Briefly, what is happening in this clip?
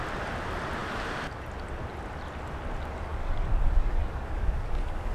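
Manual clamshell post-hole digger being jabbed into tilled soil.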